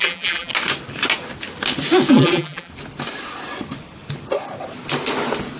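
A sheet of paper being handled and folded in half lengthways, with short, sharp crackles and rustles as the paper is flattened and the crease is pressed down by hand.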